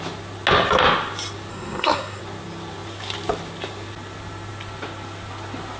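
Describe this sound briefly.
Steamer pot and lid set down with a few hard knocks.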